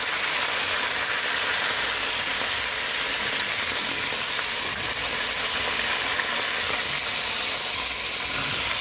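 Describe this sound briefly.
Seasoned pork browning in a hot pot, frying with a steady sizzling hiss.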